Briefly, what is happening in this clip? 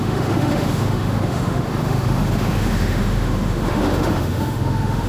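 Motorcycle riding through busy town traffic: the bike's engine running under steady road and wind noise, with trucks and cars passing close by.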